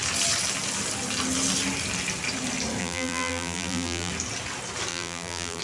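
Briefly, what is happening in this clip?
Spiral-cut stuffed rolls frying in hot oil in an iron kadai.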